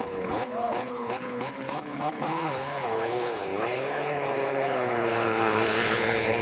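Engines of two small racing speedboats under full throttle. Their pitch wavers and dips at first, then climbs about three and a half seconds in and holds high and steady.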